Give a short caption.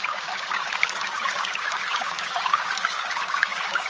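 Steady trickling, running water, like a small stream, dense with small splashing ticks.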